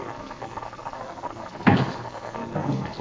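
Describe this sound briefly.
Whippet puppies scuffling at play on a hard floor: scattered light paw taps and scrabbling.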